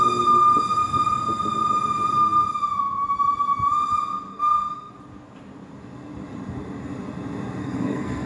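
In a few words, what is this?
train whistle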